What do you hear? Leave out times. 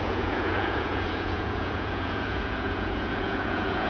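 Airbus A340-600's four Rolls-Royce Trent 500 turbofan engines running, a steady rush with whining tones that drift slightly in pitch.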